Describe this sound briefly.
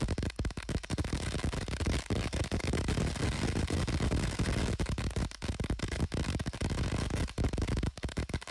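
Brothers 'Extra Zesty' firework fountain spraying a very, very loud crackling shower: a continuous dense rush of rapid crackles and pops from its crackling stars.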